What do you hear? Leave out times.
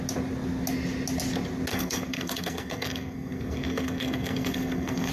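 Typing on a computer keyboard.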